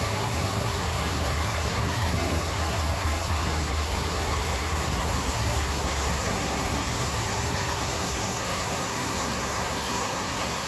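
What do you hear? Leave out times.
Shallow rocky stream rushing over stones in a small riffle, a steady hiss.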